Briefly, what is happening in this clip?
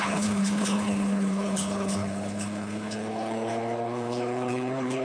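BMW E36 engine revving hard, its pitch climbing and dropping repeatedly as the car is driven sideways, with tyres squealing and skidding.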